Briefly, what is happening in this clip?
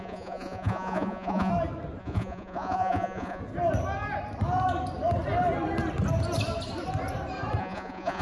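A basketball bouncing on a hardwood gym floor during a game, with scattered thuds among voices calling out across the gym.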